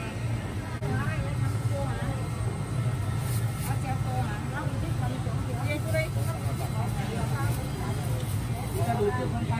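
Indistinct voices talking in the background over a steady low hum, the general din of a busy hawker centre.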